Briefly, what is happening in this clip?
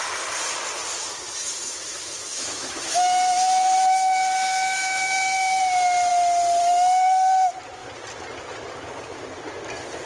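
Narrow-gauge steam locomotive working toward the listener, its steam hiss growing louder.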